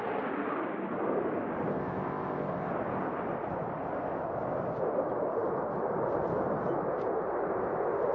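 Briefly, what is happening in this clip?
Twin jet engines of a Boeing Super Hornet fighter roaring through a display pass.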